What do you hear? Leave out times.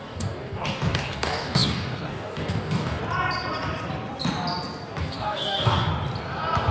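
Volleyball rally in a large echoing gym: sharp slaps of the ball being struck.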